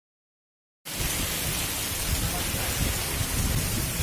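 Silence for about the first second, then heavy monsoon rain falling steadily on a waterlogged road, with a deep rumble underneath.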